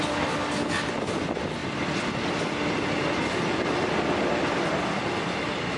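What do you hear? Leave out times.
Eastern & Oriental Express passenger carriages rolling past, their steel wheels clacking over the rail joints.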